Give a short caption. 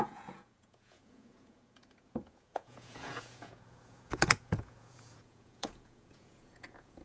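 Tools and parts being handled while an iMac is taken apart.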